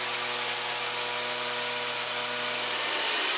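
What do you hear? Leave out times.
Wagler DX500 Duramax-based V8 diesel, supercharged and twin-turbocharged, running on an engine dyno.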